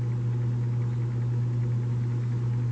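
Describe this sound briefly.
A steady low hum at one unchanging pitch, with a faint hiss above it.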